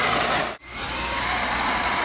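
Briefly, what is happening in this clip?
Traxxas X-Maxx monster truck running on asphalt, driven by a 4985 1650kv brushless motor on a Hobbywing Max 6 ESC. Its motor and gear whine rises and falls with the throttle, and the drivetrain and tyre noise swells and fades as it speeds toward and away.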